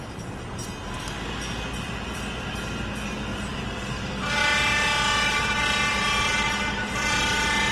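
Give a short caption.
Tugboat's diesel engines drone steadily as it pushes a grain barge.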